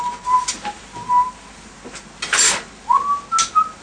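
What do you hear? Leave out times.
A man whistling a few notes of a tune.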